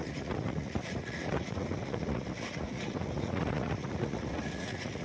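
Rumble and rattle of a moving passenger train coach, with wind buffeting the microphone at the open window.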